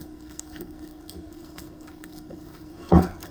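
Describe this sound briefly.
Hands kneading soft, oiled bread dough in a glass bowl: quiet squishing and pressing.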